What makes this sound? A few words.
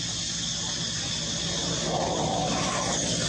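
insects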